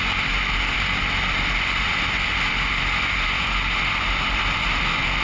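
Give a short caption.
Briggs & Stratton LO206 single-cylinder four-stroke kart engine running steadily at racing speed, heard on board with loud wind rush over the microphone.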